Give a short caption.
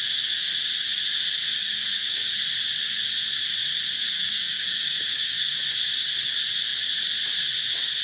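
Steady, high-pitched chorus of insects, unbroken and even in level.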